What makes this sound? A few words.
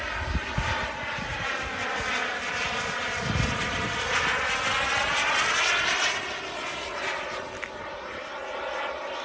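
model jet turbine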